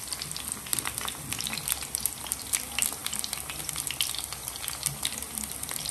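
Flour-and-egg-coated chicken strips deep-frying in hot oil: a steady sizzle with many sharp crackles and pops.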